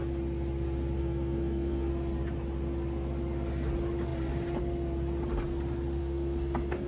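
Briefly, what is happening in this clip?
Kubota 080 excavator's diesel engine running steadily at working speed.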